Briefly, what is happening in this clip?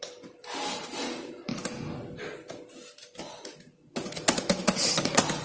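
Typing on a computer keyboard.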